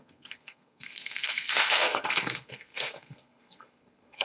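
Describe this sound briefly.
Trading card pack wrapper crinkling and tearing as it is opened by hand, with cards rustling.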